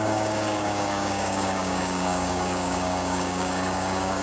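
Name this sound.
tractor engine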